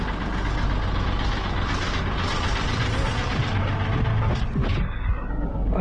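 Goods truck's engine running with a steady low rumble, with a noisy haze over it, and two sharp knocks about four and a half seconds in.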